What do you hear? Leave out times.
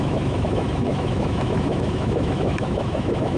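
Sailboat's inboard auxiliary engine running steadily under way, a constant low hum, with a few sharp clicks and knocks on board.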